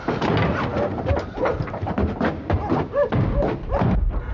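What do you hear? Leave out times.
Quick footsteps and knocks on stone and wood as a man hurries off.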